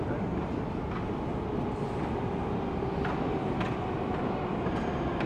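Steady low mechanical rumble of a deep metro station, with a faint steady hum and a few scattered light clicks.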